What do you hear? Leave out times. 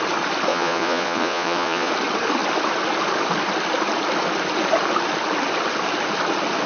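Water running and splashing steadily as thin streams trickle and drip down a wet, mossy rock face.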